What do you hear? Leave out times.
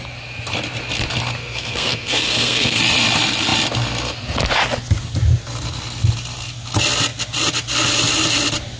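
Fingers handling a plastic N scale diesel locomotive: small scrapes, rubs and sharp clicks.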